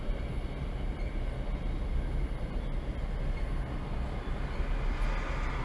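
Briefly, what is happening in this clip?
Freight train of tank cars and empty covered hopper cars rolling steadily past a level crossing: a continuous rumble and clatter of steel wheels on rail.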